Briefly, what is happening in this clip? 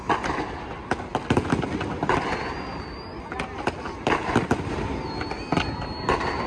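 Aerial fireworks going off in a rapid, continuous run of sharp bangs and crackles.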